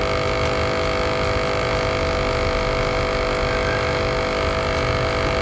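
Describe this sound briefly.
Aquarium air pump humming steadily, a few fixed tones over a low drone.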